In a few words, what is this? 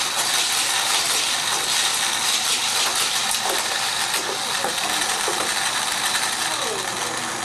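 toy race track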